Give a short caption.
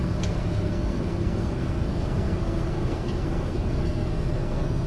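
Running sound heard inside JR Hokkaido diesel railcar KiHa 182-501 (KiHa 183 series, 500 subseries): its high-output DML30HSJ 12-cylinder diesel engine droning steadily together with the rumble of wheels on track.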